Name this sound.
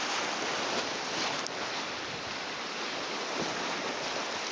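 river rapid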